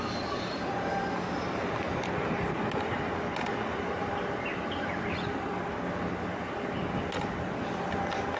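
Steady outdoor background noise with a faint low hum, broken by a few short sharp clicks and faint chirps.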